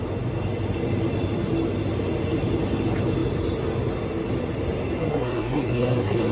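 Passenger train coaches rolling past a station platform: a steady rumble of wheels on rail, getting a little louder near the end.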